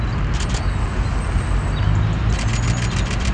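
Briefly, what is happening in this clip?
Outdoor background noise with a bird's chirps: a few short high calls early on.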